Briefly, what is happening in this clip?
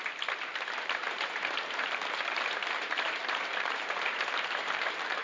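Audience applauding with dense, steady clapping.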